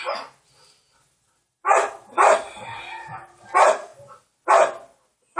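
A dog barking five times in a loose series starting about two seconds in, each bark short and sharp.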